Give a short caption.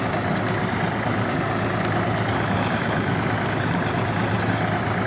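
Tractor engine running steadily as it drives a PTO-powered reaper-binder through tall reeds, with a few faint sharp clicks from the cutting.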